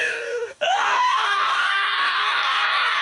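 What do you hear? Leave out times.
A man laughing in short choppy bursts.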